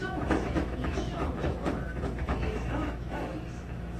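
A Chihuahua chewing and mouthing a plush toy: faint, irregular rustling and soft chewing clicks. The squeaker inside does not sound; she is hunting for it but cannot make it squeak.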